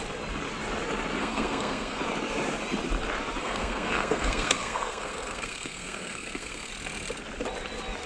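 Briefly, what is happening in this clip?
Mountain bike riding over a dirt singletrack: a steady rush of tyre, wind and bike rattle.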